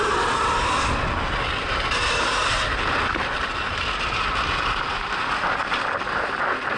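72-volt Sur-Ron electric dirt bike ridden fast along a dirt trail: the motor and chain whine under heavy wind rush on the microphone and the rumble of the tyres over rough ground, with a couple of sharp knocks from bumps.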